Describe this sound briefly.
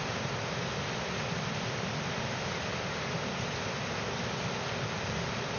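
Mountain stream rushing through white-water cascades over boulders: a steady, even rush of water with no breaks.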